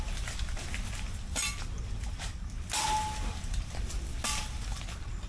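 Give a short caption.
Machete chopping into a tree branch.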